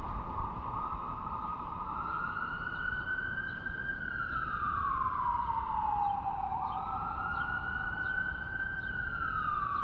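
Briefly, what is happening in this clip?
Emergency vehicle siren wailing: a steady tone that steps up.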